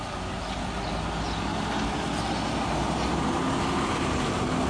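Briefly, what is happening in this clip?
City bus engine running as it passes close by.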